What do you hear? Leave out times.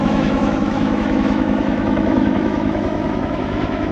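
Helicopter with a two-bladed main rotor flying over, its steady rotor beat loud.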